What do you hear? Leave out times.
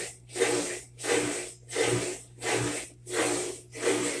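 Whirlpool top-load washer (WTW4800XQ2) running its calibration cycle.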